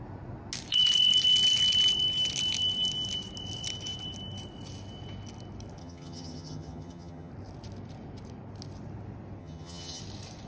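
Crisp baked phyllo pastry crackling as a roll is pulled apart by hand, the crackles dense at first and then thinning out. A bright bell-like chime starts with the crackling about a second in and rings away over about five seconds. A short hiss comes near the end.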